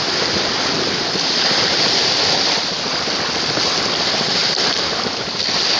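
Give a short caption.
Sea waves breaking and washing against shoreline rocks.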